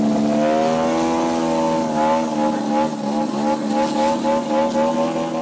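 Large-scale AJ Slick radio-controlled aerobatic airplane hovering nose-up on its propeller's thrust. Its motor gives a steady note that starts wavering up and down about two seconds in as the throttle is worked to hold the hover.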